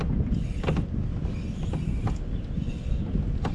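Wind rumbling on the microphone of a camera on a kayak, with a handful of sharp clicks and knocks scattered through it.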